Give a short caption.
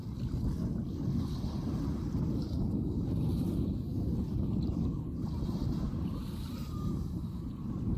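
Wind buffeting the microphone.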